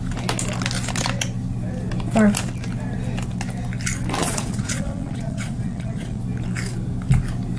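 A person chewing a crunchy snack close to the microphone, with many short sharp crunches and a thump near the end, over a steady low hum.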